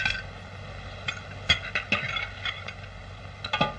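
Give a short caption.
Cutlery and crockery clinking and scraping at a meal table: many irregular sharp clinks of spoons and forks on plates and dishes, over a steady low hum.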